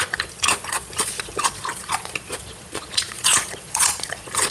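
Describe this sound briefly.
A person chewing and crunching mouthfuls of spicy papaya salad.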